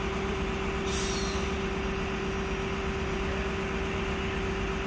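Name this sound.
truck engine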